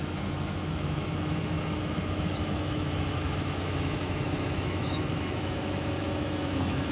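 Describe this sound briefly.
Heavy diesel construction machinery running steadily and growing gradually louder.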